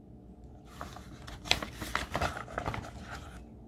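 A paper page of a picture book being turned: quiet rustling and crinkling starting about a second in and lasting about two and a half seconds, with a few sharper crackles.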